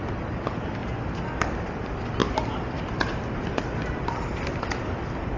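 Pickleball rally: sharp pops of paddles striking the plastic ball and the ball bouncing on pavement, about one every half second to a second, over steady outdoor background noise.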